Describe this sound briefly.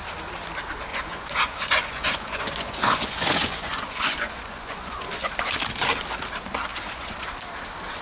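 An Irish terrier and a Labrador puppy playing on paving slabs: a busy run of quick scuffling clicks from claws and paws.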